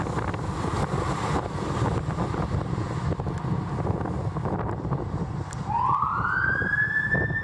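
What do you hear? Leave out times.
Fire engine driving away, with a steady low rumble of engine and road noise.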